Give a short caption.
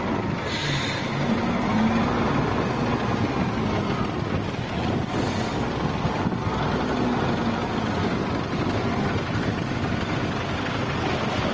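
XGMA wheel loader's diesel engine working under load, its pitch rising and falling repeatedly as the bucket digs, lifts and dumps. There are a few short hisses along the way.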